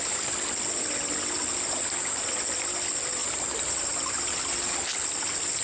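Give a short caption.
Shallow river flowing and trickling past debris.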